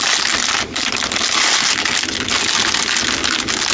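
Clear plastic bag crinkling as hands unroll and open it around a bundle of small drill bags: a dense, irregular rustle with a brief break about a second in.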